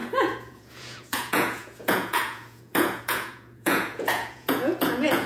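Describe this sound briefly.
Table tennis ball clicking off paddles and the tabletop: a quick, quickening run of light bounces first.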